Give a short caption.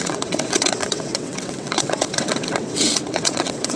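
Raindrops tapping irregularly on a car's windshield and roof, heard from inside the parked car over a steady low hum.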